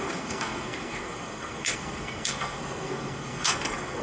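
Three faint, sharp clicks from small card and vellum pieces being handled on a fabric mouse mat while foam adhesive is put on their backs, over quiet room hiss.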